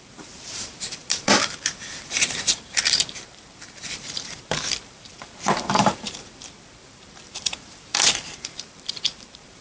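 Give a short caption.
Small plastic toy figure and its parts clicking and rustling in the fingers as they are handled and fitted together: scattered sharp clicks.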